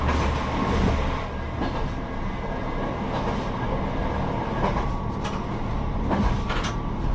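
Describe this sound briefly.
Underfloor diesel engine of an express diesel railcar running steadily under way, with the wheels rumbling on the rails and occasional clacks over rail joints.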